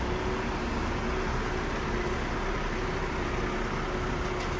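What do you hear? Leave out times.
Steady city street ambience: a continuous rumble of distant traffic with a steady droning hum under it, and faint footsteps of someone walking on paving.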